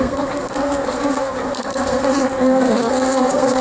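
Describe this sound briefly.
Swarm of honeybees buzzing around an open hive close to the microphone: a steady, slightly wavering hum, with scattered clicks and rustles from the hive cover sheet being handled.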